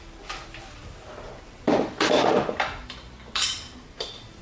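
Several sharp metallic clicks and clacks, the loudest cluster about two seconds in, as the parts of a compact AR-15 rifle are handled and fitted together.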